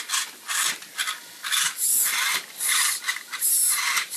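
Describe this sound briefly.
A micro RC rock crawler's small electric motor and gears buzz in stop-start bursts and a few longer runs as the throttle is worked, with its tyres scrabbling over the hard plastic bodies of other RC trucks.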